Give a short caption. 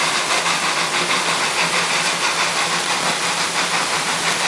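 Narrow-gauge steam cogwheel locomotive pulling away under load, its exhaust chuffing in a rapid, even beat with steady steam hiss.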